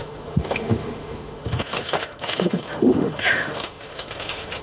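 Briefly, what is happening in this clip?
Intermittent crinkling and rustling of a foil trading-card pack wrapper and cards being handled, with a few light taps.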